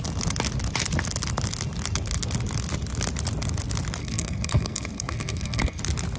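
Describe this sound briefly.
Large wood campfire burning, crackling with irregular sharp pops over a steady low rush.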